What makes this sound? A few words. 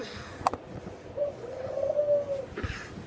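animal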